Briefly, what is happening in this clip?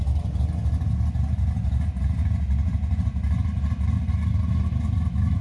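Deep, steady exhaust rumble of classic muscle cars idling and pulling slowly away from the show, among them an orange first-generation Chevrolet Camaro and an orange Plymouth Barracuda.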